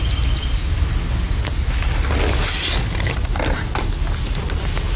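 Movement noise as an angler rises from his seat and lifts a long fishing pole: a rustling swish about halfway through, then a few light clicks and knocks, over a steady low rumble.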